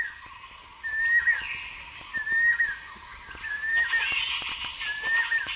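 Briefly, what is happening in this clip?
Forest wildlife.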